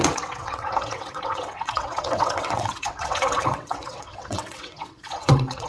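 Tap water pouring into a metal pan of soaked soybeans in a stainless steel sink, splashing and frothing as the loosened bean skins are rinsed off. Light clinks of a spoon against the pan come through the water, with a brief louder sound near the end.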